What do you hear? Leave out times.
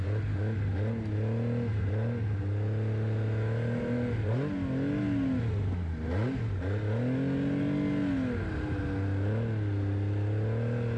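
Arctic Cat snowmobile engine running under way, its pitch rising and falling again and again as the throttle is opened and eased off.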